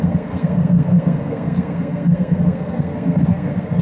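A steady low hum, with faint scattered light taps as kittens play with a string toy on a wooden floor, and a sharper click near the end.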